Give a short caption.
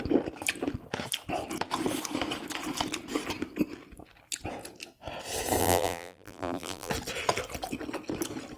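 Close-miked eating sounds: wet chewing with rapid clicks and crunches as noodles, gimbap and kimchi are eaten, broken by a few longer slurps of ramyun noodles or broth.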